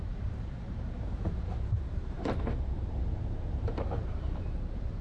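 Handling noise of someone rummaging for a plastic pry tool: a few sharp clicks and knocks, the loudest about halfway through, over a low steady rumble.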